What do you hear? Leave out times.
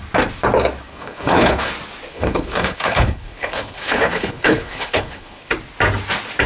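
Hammer driving nails through a hinge into a wooden plank door.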